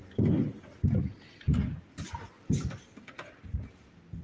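Footsteps on old wooden floorboards, a regular walking pace of dull thuds about every half second.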